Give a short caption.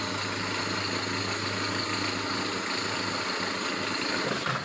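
Heavy diesel engine of an XCMG XE210 crawler excavator running steadily under load.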